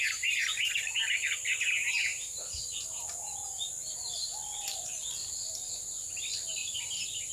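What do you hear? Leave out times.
Birds chirping and calling over a steady high-pitched insect drone.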